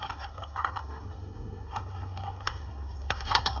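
Scattered light plastic clicks and taps as the parts of a Mazda 3 tail light, its housing and lens, are handled and fitted together, over a steady low hum.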